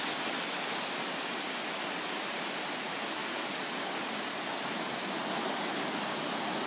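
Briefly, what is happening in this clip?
Ocean surf breaking and washing up a sandy beach.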